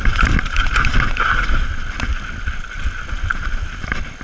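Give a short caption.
Mountain bike riding fast down a rough dirt trail: wind rushing over the camera microphone, with the bike rattling and thumping irregularly over bumps and a steady high buzz underneath.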